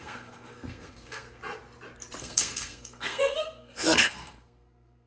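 Siberian husky vocalising in a few short bursts, the loudest about three and a half seconds in, over a steady low hum.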